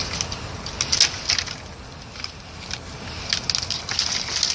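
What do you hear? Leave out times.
Parson Russell terrier biting and tugging at thin bare branches: twigs crackling and snapping.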